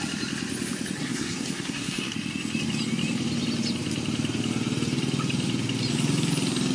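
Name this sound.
engine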